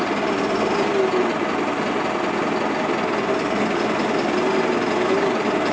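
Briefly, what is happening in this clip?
Valtra N163V tractor engine running steadily.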